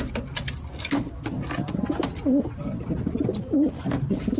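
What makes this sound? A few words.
pigeon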